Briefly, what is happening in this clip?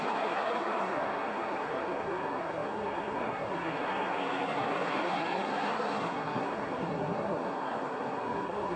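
Heavy storm surf breaking and washing up the beach at the water's edge.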